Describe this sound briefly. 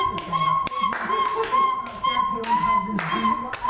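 A child blowing one shrill note on a plastic recorder again and again in short breaths.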